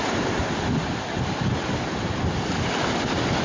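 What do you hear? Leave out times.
Wind buffeting the microphone over the wash of Atlantic surf: a continuous rushing noise, heaviest in the low range, that swells and dips with the gusts.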